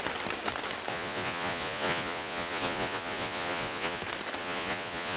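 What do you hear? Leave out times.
Steady rain falling, a constant hiss dotted with many sharp individual drop hits.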